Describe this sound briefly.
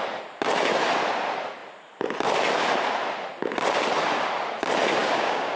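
A consumer fireworks barrage cake firing shot after shot.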